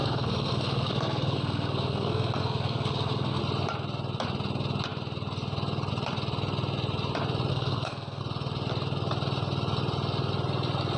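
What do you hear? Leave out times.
A small engine running steadily.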